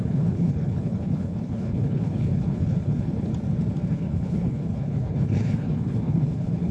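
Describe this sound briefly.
Steady low rumble of an airliner cabin in flight: jet engine and airflow noise heard through the cabin.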